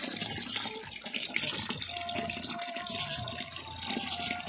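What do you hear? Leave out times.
Spring water pouring steadily from a bamboo spout and splashing onto stone.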